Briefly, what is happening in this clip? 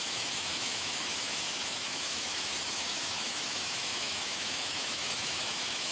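Heavy rain pouring steadily on trees and roofs, a dense, even hiss.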